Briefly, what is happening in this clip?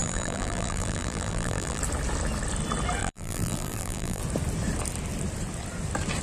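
Wooden spatula stirring a thick fish curry in a clay pot.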